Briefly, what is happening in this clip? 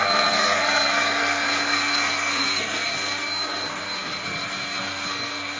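Single-bucket milking machine's vacuum pump unit running steadily, a continuous mechanical hum with a steady high whine.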